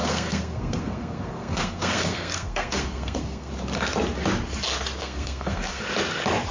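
Box cutter slitting the packing tape along a cardboard parcel's seam, then the cardboard flaps being pried up and folded open, a run of irregular scrapes, crackles and rustles.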